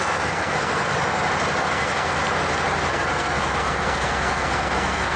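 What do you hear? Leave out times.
A 2020 Harley-Davidson Heritage Classic 114's Milwaukee-Eight 114 V-twin, fitted with Cobra exhaust pipes, is started after a brief faint hum.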